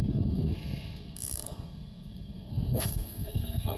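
Spinning fishing reel being cranked by hand, its gears clicking rapidly under close handling rumble, while a hooked fish is reeled in against strong resistance. A sharp click comes about three seconds in.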